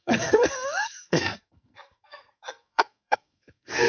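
Men laughing hard into a microphone, a loud outburst with pitch swoops in the first second and another short one, then coughing and gasping breaths.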